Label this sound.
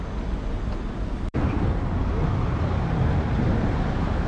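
wind noise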